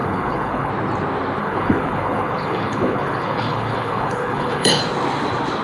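A metal teaspoon stirring in a small glass of tea: a couple of soft taps, then one sharp ringing clink of spoon on glass near the end.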